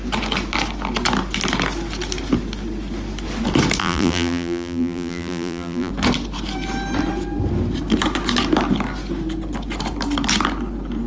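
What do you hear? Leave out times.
Plastic circular cat track toy clicking and rattling as kittens paw at the ball inside it, with light rustling between the irregular clicks.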